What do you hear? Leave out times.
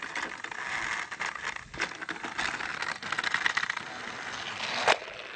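Battery-powered TrackMaster Thomas toy engine running along plastic track, its small geared motor whirring and its wheels rattling over the track, getting louder and quieter as it goes around the layout. Several sharp clacks break in along the way.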